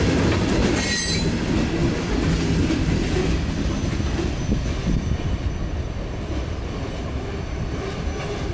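CSX covered hopper cars rolling past with a steady rumble of wheels on rail, and a brief high-pitched wheel squeal about a second in. The rolling sound fades in the second half as the train moves away.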